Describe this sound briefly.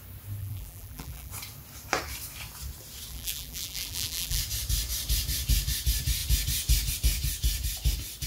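Fine-grit wet sandpaper rubbing back and forth on a plexiglass light filter, a faint hiss of rapid, even strokes.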